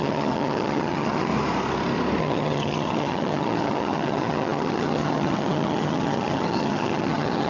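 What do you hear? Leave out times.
Several go-kart engines running hard at high revs, a continuous din with a high whine that wavers in pitch as the karts lap the track. The sound fills an enclosed hall.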